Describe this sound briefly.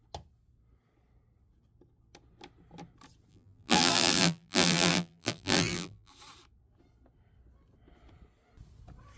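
Cordless Ryobi impact driver hammering on a rusted-in Torx T30 bolt in short bursts.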